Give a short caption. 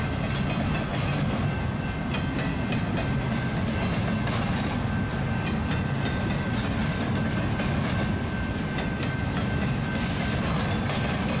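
Double-stack intermodal well cars of a freight train rolling past: a steady rumble with the wheels clicking over the rail joints, and a thin steady high tone running over it.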